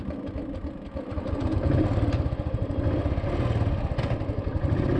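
Royal Enfield Thunderbird's single-cylinder engine running as the motorcycle rides along the road, getting louder about two seconds in.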